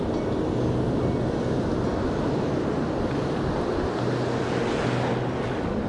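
Steady rush of waves breaking and washing in the shallows, mixed with wind buffeting the microphone.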